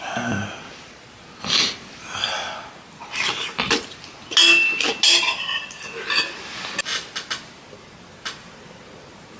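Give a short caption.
A fork clinking and scraping against a stainless steel pot, mixed with noodle slurping and sharp breaths. The loudest clinks.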